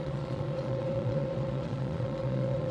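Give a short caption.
Steady drone of an Airbus A320-family airliner's jet engines and rushing air heard inside the cabin while climbing out after takeoff: a low hum and a steady higher whine over a broad rush, unchanging throughout.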